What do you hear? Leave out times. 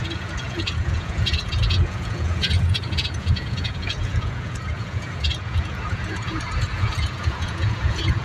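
Inside a matatu minibus on the move: a steady low rumble of engine and road, with frequent small rattles and clicks from the body and fittings.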